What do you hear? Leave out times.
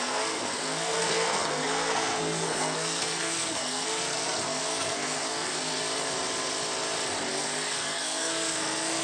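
Twin-turbocharged V8 of a Holden ute held at high revs during a burnout, the revs rising and falling, with the rear tyres spinning and squealing against the pavement.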